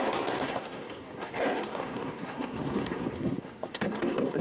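A sharp knock about one and a half seconds in, then near the end a rapid, even run of sharp knocks, about five a second.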